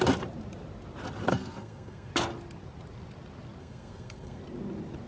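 Knocking and scraping of metal being handled over a fire pit: a loud clattering burst, a smaller one, then a sharp metal clank with a short ring about two seconds in. Steady wind noise on the microphone runs underneath.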